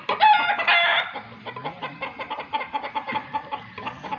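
A rooster crows once, briefly, about half a second in, over steady chicken clucking.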